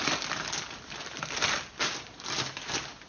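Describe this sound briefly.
Plastic packaging crinkling in short, irregular rustles as packs of yarn are handled.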